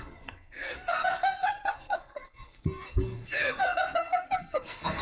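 A man laughing hard in rapid 'ha-ha-ha' bursts, two long fits of it, with a few dull thumps in between.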